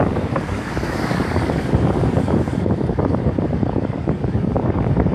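Strong storm wind gusts buffeting the microphone, a loud, rough, uneven rush with a hissing swell about one and a half seconds in.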